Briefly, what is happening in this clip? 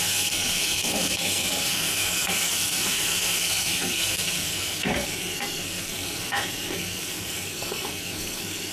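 Sliced onions and whole spices sizzling in hot oil in a kadai, stirred with a metal spatula that scrapes and knocks against the pan now and then.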